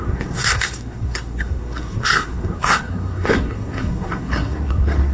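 A crisp of microwaved grated mozzarella being bitten and chewed: a few sharp crunches spread over several seconds, the brightest just under half a second in. The crunch shows the cheese has crisped up.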